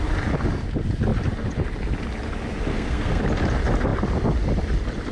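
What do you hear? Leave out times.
Wind rushing over the microphone of a handlebar-mounted camera, mixed with tyres rolling over loose gravel and dirt on a mountain bike descending a trail. The rush rises and falls with the ride.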